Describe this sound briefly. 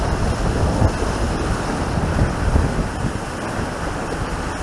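Wind buffeting the microphone over the wash of River Mersey waves at a very high tide, a steady rough rush that swells and dips.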